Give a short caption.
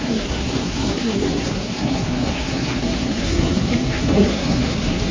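Steady monsoon downpour falling on a yard, its plants, pots and cinder blocks, with a low rumble beneath it throughout.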